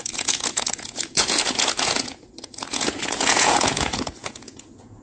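Foil wrapper of a Topps Chrome Tennis card pack crinkling and being torn open by hand, in two loud stretches over about four seconds, then it stops.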